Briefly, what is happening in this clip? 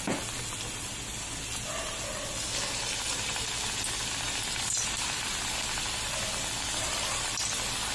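Pieces of crumbled besan (gram flour) dough deep-frying in hot oil in a kadai, a steady sizzle as they are lightly fried.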